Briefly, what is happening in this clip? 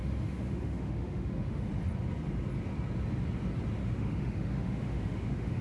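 Steady low rumble of engine and tyre noise inside a moving car's cabin.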